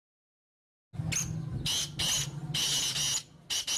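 Black francolin (kala teetar) calling: a run of five or six short, scratchy high notes that starts about a second in, over a low steady hum.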